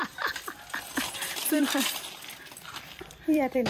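Speech: a few short spoken phrases or vocal sounds, with quieter gaps between them.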